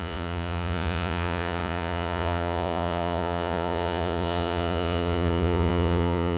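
Freightliner Class 66 diesel locomotive with its EMD two-stroke engine passing at speed at the head of a container freight train, the engine and the wheels on the rails building up to loudest about three to five seconds in, over a steady hiss of rain.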